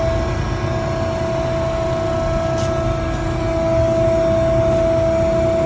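A Carell Comac 305CN3.1V CNC angle roll, powered up and running at idle: a steady electric motor hum with an even, unchanging whine over a low rumble.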